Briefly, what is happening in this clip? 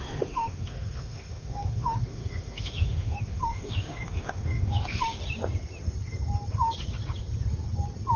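Outdoor ambience.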